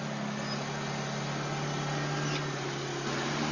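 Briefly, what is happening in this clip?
The diesel engine of a CME 850 track-mounted drill rig runs steadily while the rig crawls along on its tracks, growing gradually louder.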